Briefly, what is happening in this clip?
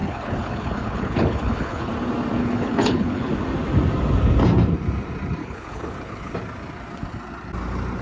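Massey Ferguson tractor engine running while the Trima front loader's hitch picks up a bucket.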